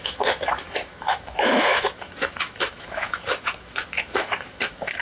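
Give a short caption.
Close-miked eating of spicy cold noodles.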